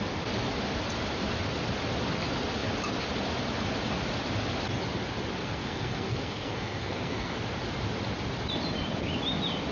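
Steady, even rushing background noise of an open-air ambience, with a few short bird chirps near the end.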